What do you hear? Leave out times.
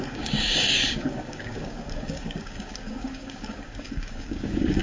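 Scuba diver breathing underwater through a regulator: short hissing inhalations alternate with longer bubbling exhalations.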